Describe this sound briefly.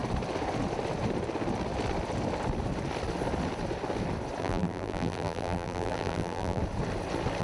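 A Mil Mi-17 helicopter running on the ground with its main and tail rotors turning: a loud, steady rotor beat over the noise of its turboshaft engines.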